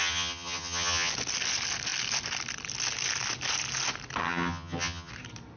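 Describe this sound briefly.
Clear plastic soap wrappers crinkling and tearing as bars of soap are unwrapped by hand, in stretches with short pauses.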